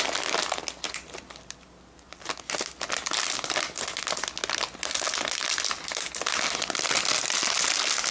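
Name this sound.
snack bag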